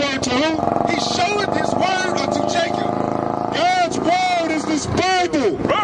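Men's voices preaching and reading aloud through a handheld microphone and amplifier, loud and raised toward the end. From about one to four seconds a steady drone runs underneath, like a vehicle engine.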